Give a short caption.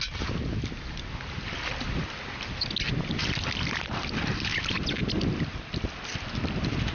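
Water sloshing and churning as a sand scoop digs into the sandy bottom of shallow bay water and is worked back up, with wind buffeting the microphone.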